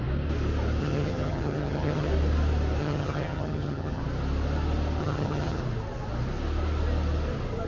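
Busy pedestrian street ambience: the voices of passers-by under a general outdoor hubbub, with a deep rumble that swells and fades every second or two.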